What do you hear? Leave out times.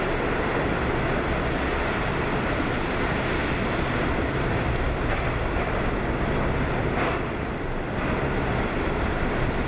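Typhoon eyewall wind and driving rain: a steady, dense rush of wind and heavy rain.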